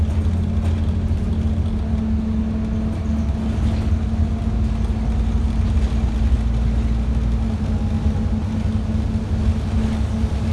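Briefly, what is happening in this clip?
Scania double-decker bus under way, heard from its upper deck: steady low engine drone and road rumble with a held hum.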